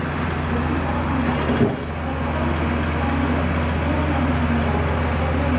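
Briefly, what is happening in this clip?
Diesel power unit of a track-laying gantry crane for concrete railway sleepers, running with a steady low hum.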